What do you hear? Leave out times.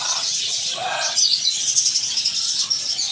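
A large flock of budgerigars chattering and twittering without a break, with a few short, louder, lower calls scattered through.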